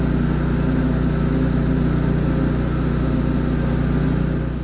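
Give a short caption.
Generac 22 kW home standby generator's V-twin engine running at a steady speed, heard through the walls of the house as an even, muffled hum.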